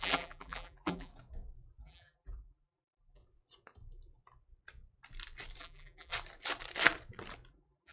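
Foil trading-card pack wrappers crinkling and tearing open in two spells a few seconds apart, with a few small clicks and rustles between them as the packs and cards are handled.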